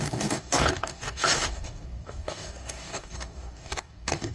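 Cardboard watch box handled and opened by hand: two sharp knocks in the first second, then cardboard scraping and rustling as the inner box slides out of its sleeve and is opened.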